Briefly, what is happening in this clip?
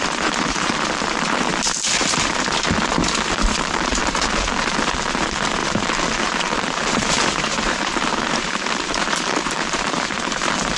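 Steady rain falling.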